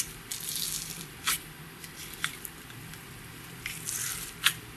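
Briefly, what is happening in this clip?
Clear slime mixed with loose green glitter being pressed and kneaded by fingers, giving irregular sticky crackles, clicks and small pops.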